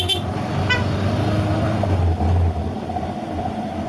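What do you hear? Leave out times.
Motorcycle engine running steadily while riding, with a low rumble that comes and goes.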